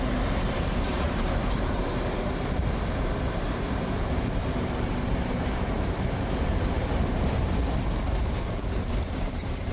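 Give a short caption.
Bobcat skid-steer loader's diesel engine running steadily as it works dirt, over a steady low rumble of traffic.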